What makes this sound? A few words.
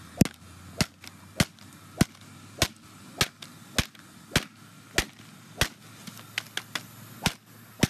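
whip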